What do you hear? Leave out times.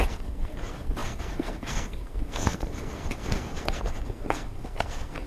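Close-miked chewing of a flaky pastry: a quick, irregular run of soft crunches and wet mouth clicks.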